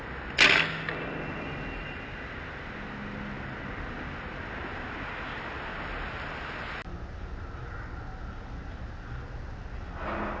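A single shot from an FX Dreamline Pup .22 PCP air rifle on its low 15 foot-pound power setting: one sharp crack about half a second in. A steady background hiss changes abruptly about six and a half seconds in, and a brief softer noise follows near the end.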